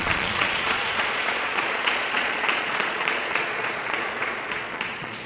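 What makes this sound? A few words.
audience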